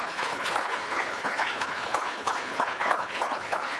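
Audience applauding: many people clapping steadily at once.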